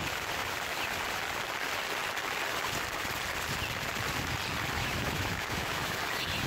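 Steady rain falling on a waterlogged field of leafy plants and puddles, an even hiss with no distinct events.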